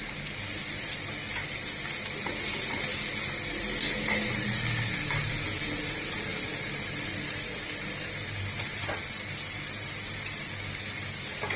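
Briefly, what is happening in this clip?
Minced garlic sautéing in hot oil in a wok, a steady sizzle.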